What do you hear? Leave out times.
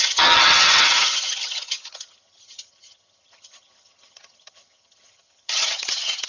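Close-up sounds of eating cooked snails.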